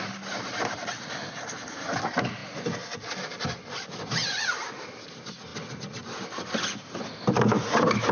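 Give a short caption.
Soft-bristle brush scrubbing a foam-covered plastic car door trim panel: a scratchy, wet scrub in quick back-and-forth strokes, stopping briefly now and then.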